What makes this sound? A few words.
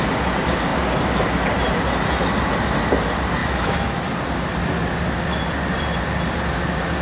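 diesel locomotive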